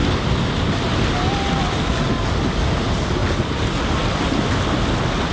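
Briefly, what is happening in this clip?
Steady, rough wind noise buffeting the microphone of a camera mounted on the bonnet of a moving vehicle.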